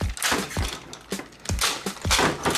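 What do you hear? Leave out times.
Hard plastic parts of a Miniforce X transforming robot toy clicking, snapping and rattling as it is folded by hand into car form.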